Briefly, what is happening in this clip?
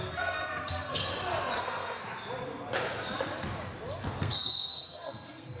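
A basketball bouncing on a gym's hardwood floor, with sneakers squeaking and players calling out, echoing in the hall.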